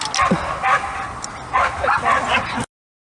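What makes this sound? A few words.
dog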